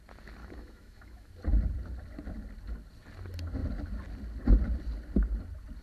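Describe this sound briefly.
Wa'apa outrigger canoe under sail: water rushing and splashing along the wooden hull.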